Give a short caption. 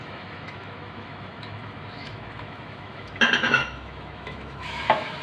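Chopped ginger and garlic sizzling in hot oil in a metal pot.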